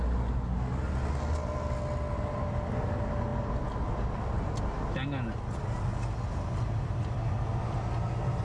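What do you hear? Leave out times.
Steady low rumble of an idling auto-rickshaw engine mixed with street traffic, with some low talk in between.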